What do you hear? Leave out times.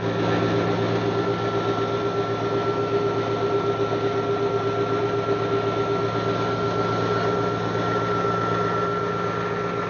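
Motor-driven grinding mill running steadily with a constant high whine, grinding rice husks fed in from its hopper into bran. The sound is broken by three brief dropouts.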